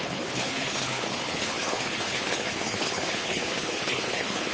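Steady rushing of a fast, rocky mountain stream.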